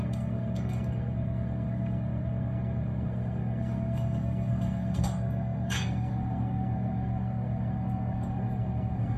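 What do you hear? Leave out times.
Steady low appliance hum.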